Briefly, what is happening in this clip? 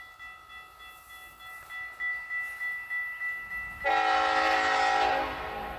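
Railroad grade-crossing warning bell ringing steadily.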